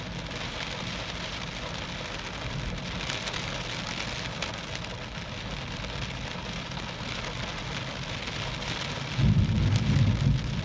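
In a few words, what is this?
rain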